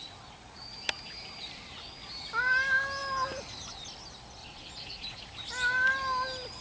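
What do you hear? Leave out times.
Stray cat meowing over and over.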